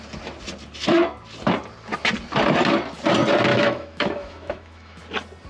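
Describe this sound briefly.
Sheet-metal blower housing from a Lennox air handler being tipped over and set on its side on plywood.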